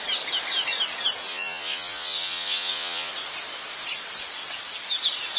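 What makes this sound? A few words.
wind chime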